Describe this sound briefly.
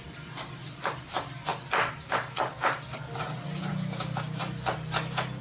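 Chef's knife chopping spring onions on a plastic cutting board.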